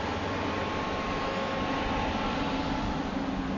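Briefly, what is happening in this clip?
A motor vehicle running steadily: an engine drone under a wash of road or wind noise.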